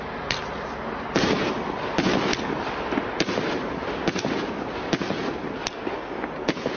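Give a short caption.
Fireworks cake (CGFP-567 battery) firing shot after shot. A few single reports come first.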